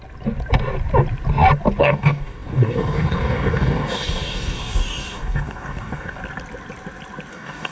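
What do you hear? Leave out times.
Scuba diver breathing through a regulator underwater.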